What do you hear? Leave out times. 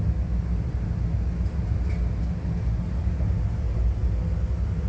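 Steady low machine rumble of a commercial kitchen's background noise.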